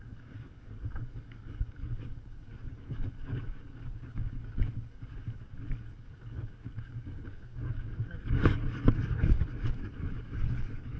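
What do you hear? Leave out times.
Muffled rumble and wind noise on a GoPro Hero 3 worn by a rider on a walking horse, with irregular knocks and clicks from the jolting ride.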